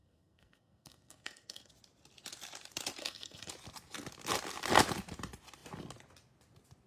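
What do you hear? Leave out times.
Foil wrapper of a Panini Mosaic football card pack being torn open and crinkled by hand.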